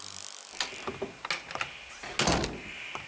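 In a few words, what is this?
door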